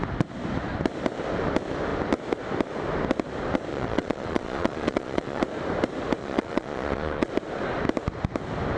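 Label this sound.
fireworks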